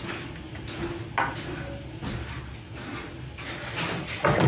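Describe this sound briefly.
Clicks and light metal knocks of parts on a Shoukat sewing machine as it is assembled and adjusted by hand.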